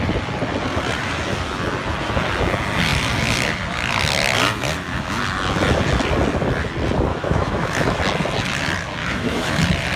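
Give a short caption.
Motocross race bikes' engines revving hard and rising and falling in pitch as riders climb and jump the dirt track.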